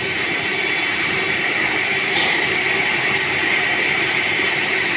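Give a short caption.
Steady mechanical roar and hum of a commercial kitchen's lit gas wok burners and ceiling exhaust fan running.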